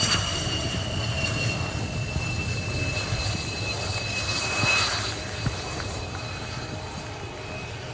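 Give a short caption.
F-16AM Fighting Falcon's Pratt & Whitney F100 turbofan at low power on the landing rollout: a high whine of several tones that slowly falls in pitch and fades steadily as the jet rolls away down the runway.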